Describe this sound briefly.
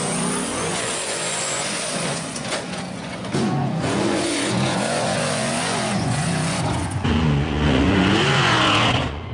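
Rock bouncer buggy engines revving hard and dropping off again over and over as they climb steep dirt hills. The sound changes abruptly several times as one run cuts to the next.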